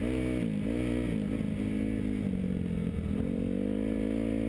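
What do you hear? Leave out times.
250 motocross bike's engine heard from the rider's helmet, revving up and easing off again and again as it is ridden slowly.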